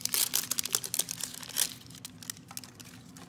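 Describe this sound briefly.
Crinkly patterned toy wrappers being torn open and unwrapped by hand, crackling and crinkling in two long stretches with a quieter pause in between.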